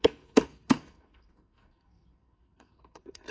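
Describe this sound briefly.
Hand work on an aluminium scooter CVT cover: a gasket scraper clicking against the cover.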